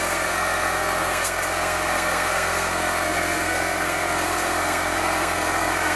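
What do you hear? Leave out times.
Compressed air rushing from a blow gun over the steady hum of a running motor, blowing powder-coat powder off a workbench.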